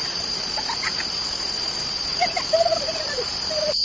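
Forest ambience: a steady high insect drone over a hiss, with a few short bird chirps and a wavering call in the second half.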